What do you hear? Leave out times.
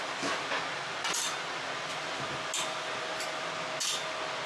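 Clothes hangers clicking and clinking onto a curtain rod, a series of sharp clicks at irregular intervals. Under them runs the steady hiss of a bathroom ventilation dryer blowing warm air.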